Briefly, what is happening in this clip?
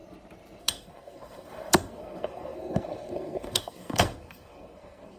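Hotpoint front-loading washing machine during a wash.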